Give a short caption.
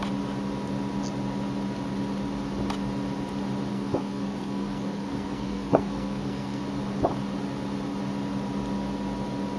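Steady low hum with a few sharp clicks and short paper rustles from an art book's glossy pages being handled and turned.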